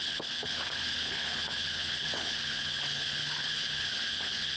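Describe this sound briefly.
Steady, high-pitched chorus of insects with no break.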